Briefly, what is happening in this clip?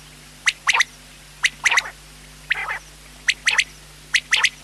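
Quail calling.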